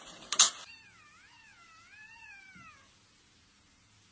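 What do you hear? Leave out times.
Several cats meowing loudly and over one another, begging for food.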